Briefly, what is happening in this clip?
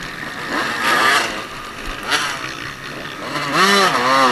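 Motocross bike engine heard from the bike itself, its revs rising and falling as it accelerates and backs off around the track.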